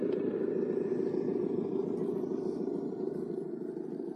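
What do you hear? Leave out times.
6x6 Unimog driving down a steep descent.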